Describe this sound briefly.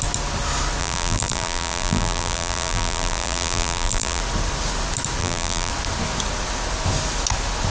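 Computer mouse buttons clicking irregularly, about a dozen single and paired clicks, while sketch lines are selected and deleted in CAD software. Under the clicks runs a steady low hum.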